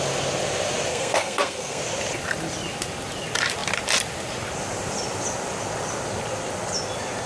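A few sharp clicks and taps as a ghee jar is opened and its lid and seal handled, with a metal spoon knocking against the jar, over a steady background hiss. A few faint high chirps near the end.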